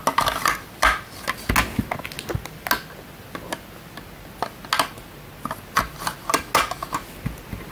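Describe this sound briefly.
Hard plastic parts of a mandoline vegetable grater clicking and knocking as its blade inserts are handled and slotted back into the unit: irregular sharp clicks, some louder snaps among them.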